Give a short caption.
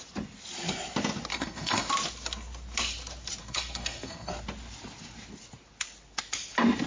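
Metal hand tools working on bolts in a car's engine bay: irregular metallic clicks and clinks, with quick runs of ticking in places.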